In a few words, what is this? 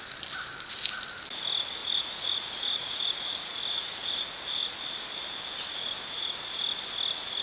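insects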